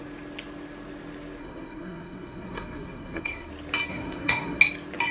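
Metal spoon clinking and scraping against a ceramic bowl during eating: a quick run of about seven clinks starting about three and a half seconds in, over a faint steady hum.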